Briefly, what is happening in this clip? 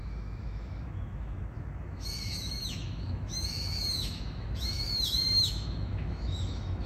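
Wild birds calling repeatedly.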